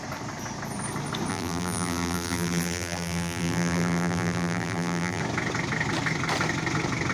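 Mitsubishi L300 pickup truck's engine running as it drives up, getting louder to a peak about three seconds in, then idling steadily.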